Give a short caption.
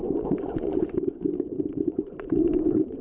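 Muffled underwater water noise picked up by the microphone of a Nikon Coolpix AW130 waterproof camera held underwater.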